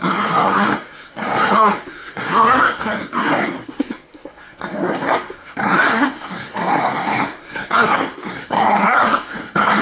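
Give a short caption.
A dog growling in repeated bursts while tugging at a rope toy: play growling in a game of tug-of-war.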